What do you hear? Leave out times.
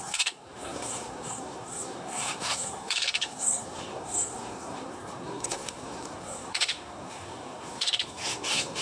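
Garden birds giving short, sharp, harsh calls, many in an irregular series, over a steady outdoor background.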